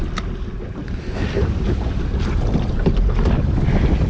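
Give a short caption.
Wind buffeting the microphone on an open boat, a steady low rumble.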